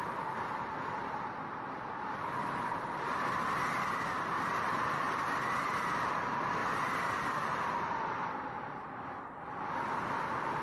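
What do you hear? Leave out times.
Wind blowing in gusts: a steady rushing with a whistling tone that rises and falls.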